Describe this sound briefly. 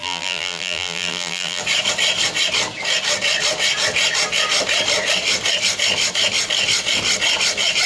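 Hand hacksaw cutting through a steel bolt: quick, even back-and-forth rasping strokes.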